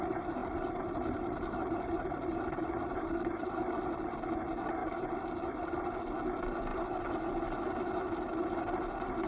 R. Jaguaré - Jaguaré, São Paulo - SP, 05344-030, Brazil - DEPi – Descida da Rua Jaguaré de bicicleta
Este áudio faz parte da oficina de representações do grupo de estudos Devaneios Experimentais e Poéticas Imaginativas (DEPI). A proposta é registrar os sons característicos do “lugar” de cada participante da atividade, refletindo sobre os sentidos explícitos e implícitos emanados por aquele local.
Parte-se do entendimento da bicicleta como lugar. Assim, coloca-se em relevo a relação pessoal com a bicicleta em sua aproximação com o corpo sensível, afinado com as vibrações e sons produzidos pela máquina em uso. Para acentuar estes rangidos, cliques, vibrações e ruídos, e evitar outros sons intensos provenientes da cidade, foi improvisado um microfone de contato afixado ao seat tube (tubo do selim). O resultado é uma representação da imagem sensorial que informa a pilotagem quase em nível subconsciente. Pertencente simultaneamente aos domínios sonoro e tátil em sua experiência direta, aqui traduz-se no domínio sonoro em sua redução enquanto representação.
Região Sudeste, Brasil, 3 September 2021, 17:20